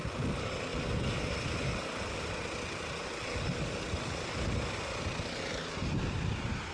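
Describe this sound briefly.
Turbine helicopter running on the ground with its rotor turning before takeoff: a steady turbine whine.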